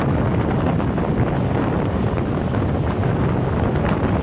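Wind buffeting the microphone held out at the window of a passenger train running at speed, with the train's steady running noise underneath.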